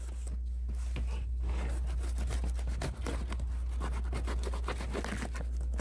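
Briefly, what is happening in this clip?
Utility knife slicing through layers of packing tape on a cardboard parcel, with irregular crackling and scraping as the tape and paper label are cut and torn. A steady low hum runs underneath.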